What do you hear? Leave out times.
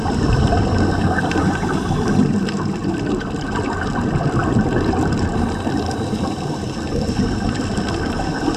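Underwater sound picked up by a camera on a night scuba dive: a steady, muffled water rumble with gurgling and scattered faint clicks.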